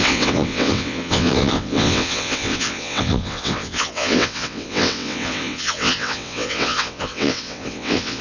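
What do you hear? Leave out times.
Ice being bitten and chewed.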